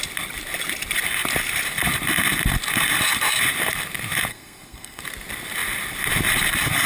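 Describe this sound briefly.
Shallow water sloshing and splashing, with boots scuffing and squelching on wet rock and mud, in irregular bursts.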